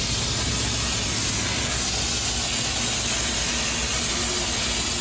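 Car-wash foam tank's spray nozzle blasting a steady jet, a constant hiss of the air-driven spray.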